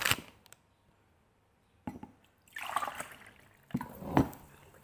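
Close-up wet eating sounds from a bowl of instant noodle soup: several short separate slurps and clicks, with a longer wet stretch about two and a half seconds in and the loudest one near the end.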